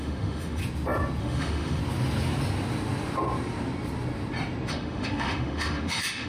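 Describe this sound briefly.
Hand tools knocking and clinking during work inside a large tractor tire.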